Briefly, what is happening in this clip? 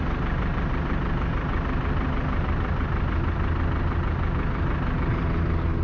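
Mobile crane's diesel engine running steadily at an even low pitch while a narrowboat hangs in its slings.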